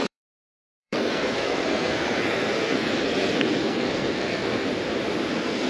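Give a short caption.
Ocean surf breaking against jetty rocks: a steady, loud rushing wash of waves.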